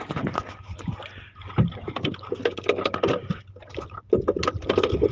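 Irregular knocks, taps and clatter of handling inside a small wooden fishing boat, over a faint low steady hum.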